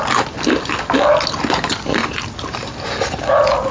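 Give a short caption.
Close-miked eating: chewing with irregular crunches and wet smacking sounds.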